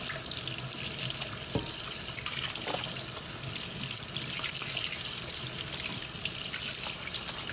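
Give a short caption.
A tap running into a sink while hands are washed under the stream, the water splashing with many small ticks.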